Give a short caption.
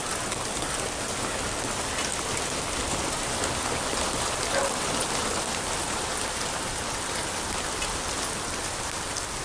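Small hail falling on a wooden deck, wooden steps and garden ground: a steady hiss dotted with many sharp ticks of single stones striking.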